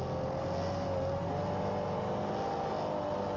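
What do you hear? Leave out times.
Side-by-side UTV engine running as it drives, its pitch wavering and rising slightly with the throttle.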